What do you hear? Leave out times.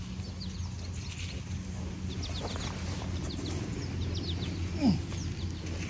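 Birds chirping outdoors, many quick high calls scattered throughout, over a steady low hum.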